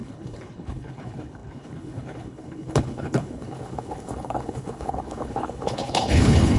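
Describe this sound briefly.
Kitchen cooking sounds: a rendang stew bubbling and being stirred with a wooden spatula in an enamelled cast-iron pot.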